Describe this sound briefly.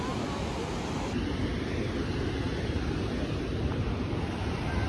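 Steady roar of Burney Falls, a broad waterfall pouring into its pool: an even, unbroken rushing noise.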